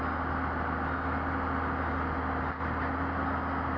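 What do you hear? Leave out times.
Pindad excavator's diesel engine running steadily under load as the machine moves up onto a lowbed trailer, with a couple of brief knocks.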